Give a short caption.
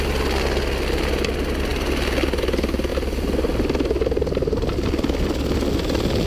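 Helicopter (AS350 single-turbine) running steadily overhead: a continuous rotor and turbine drone with a steady low hum, unbroken throughout.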